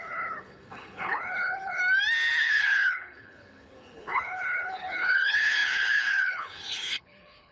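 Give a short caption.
Domestic cat yowling.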